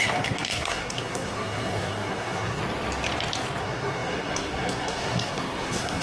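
Cooked mussels being shelled by hand: scattered light clicks of mussel shells as the meat is picked out and the empty shells are set down, over a steady low background noise.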